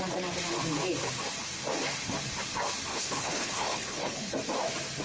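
Chopped onions, garlic and tomatoes sizzling in hot oil in a frying pan, with a wooden spoon stirring and scraping against the pan in short irregular strokes.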